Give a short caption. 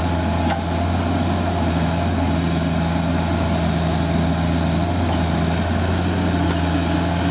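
Bobcat 331G compact excavator's diesel engine running steadily while the boom, arm and bucket are worked and the upper body swings.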